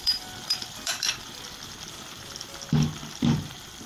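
Metal spoon clicking against a glass bowl as boiled peas are scraped out into a kadhai: a handful of sharp clicks in the first second and a half, then two duller knocks about three seconds in, over a faint sizzle of masala frying in the pan.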